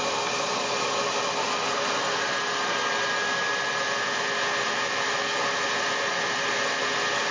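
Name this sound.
milling machine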